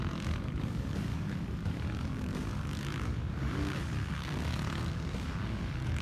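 Several motocross dirt bikes racing through a dirt-track turn, their engines revving up and dropping off in repeated surges as riders pass.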